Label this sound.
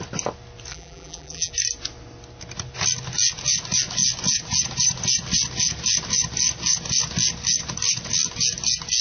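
ratchet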